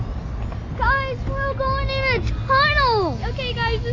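Steady low rumble of a slow-moving car heard from inside the cabin, with a high-pitched voice making drawn-out wordless sounds from about a second in, one of them gliding down in pitch.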